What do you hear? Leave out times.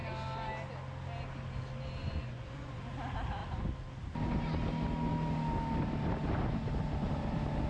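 Small motorboat's engine running, with the rush of water and spray off the hull.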